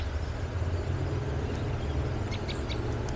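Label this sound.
outdoor ambience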